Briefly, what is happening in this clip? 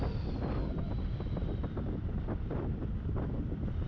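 Wind rushing over the microphone of a paraglider in flight, steady throughout.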